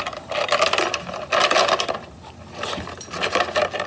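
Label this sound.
treat rattle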